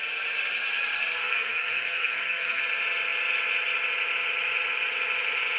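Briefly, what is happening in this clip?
Sound-decoder diesel engine sound from an HO-scale model locomotive's speaker, with the load-sensing decoder shaping the engine sound to the weight of the train it is pulling. It runs steadily as a hum with a hiss over it.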